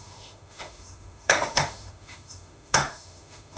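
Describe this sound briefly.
Hands kneading a firm ball of maida (refined flour) dough in a stainless steel bowl: the dough is pushed and pressed against the metal bowl, giving about seven sharp, irregular knocks and thumps.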